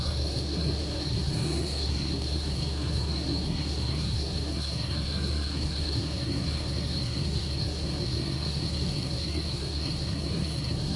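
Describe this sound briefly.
Steady running noise inside a KiHa 40 diesel railcar under way: the diesel engine's low drone mixed with wheel noise from the rails, with a constant high-pitched whine running through it.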